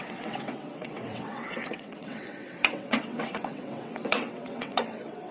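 Wooden spoon stirring chicken pieces and potato chunks in thin gravy in a nonstick pan. Scattered clicks and knocks of the spoon against the pan come mostly in the second half.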